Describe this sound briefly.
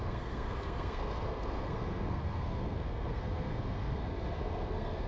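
Steady wind rumble on a handlebar-level action camera's microphone from a road bike moving at speed, with road noise.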